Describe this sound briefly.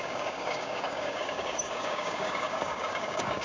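Horse-drawn steel ridged roller-packer (cultipacker) rolling over fresh crusher-run gravel, its cast rings rattling and clanking steadily with a metallic ring.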